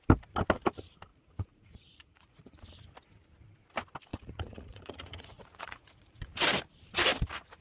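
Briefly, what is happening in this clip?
Irregular knocks, clacks and scrapes of pine boards and hand tools being handled and set down on a wooden workbench, with short quiet gaps between.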